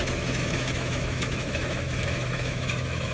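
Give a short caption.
John Deere 8295R tractor's diesel engine running steadily while it pulls a KMC peanut inverter digging through dry, very hard soil.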